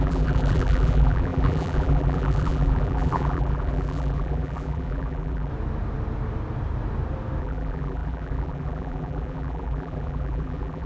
Vabaduse väljak, Tallinn, Estonia - Cleaning of carpets
Workers cleaning carpets in courtyard, someone is practicing piano, tram sound from far away